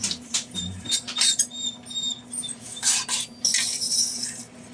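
Metal fork stirring thin puppy mush in a stainless steel puppy feeding saucer: scraping and clicking against the pan, with short high squeaks in the first half and a longer scrape about four seconds in.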